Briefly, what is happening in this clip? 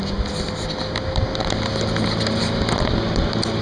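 Speedboat engine running steadily as it comes across the water, a low hum that slowly grows louder.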